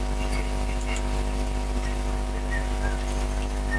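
Steady low mechanical hum at a constant pitch, with a few faint short chirps above it.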